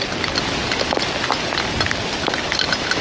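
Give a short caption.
Rain falling steadily in a storm, a constant hiss with many irregular sharp ticks of drops and hail pellets striking nearby surfaces.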